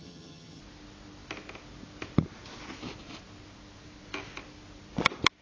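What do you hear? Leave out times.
Scattered light clicks and taps, ending in four sharp clicks in quick succession, over a faint steady hum.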